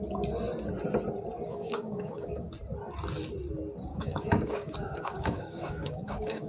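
People eating rice and curry with their hands: wet squishing of fingers mixing rice and gravy, chewing, and scattered small clicks.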